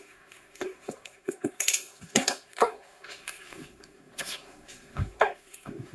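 Lab glassware and tools being handled: irregular light clicks, taps and short scrapes, with one dull low thump about five seconds in.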